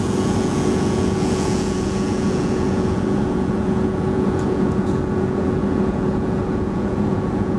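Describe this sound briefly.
Inside the carriage of an X10 electric commuter train.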